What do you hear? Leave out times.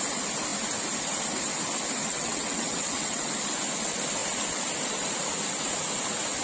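Small mountain-river waterfall pouring over rock into a deep plunge pool, a steady, even rush of water.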